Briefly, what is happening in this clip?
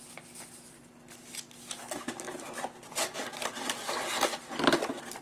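Hands handling and rubbing a wand box on a table.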